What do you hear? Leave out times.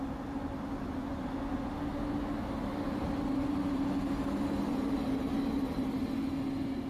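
PKP EP07 electric locomotive and its passenger coaches running past on the station track, growing louder with a steady low hum under the rumble of the wheels.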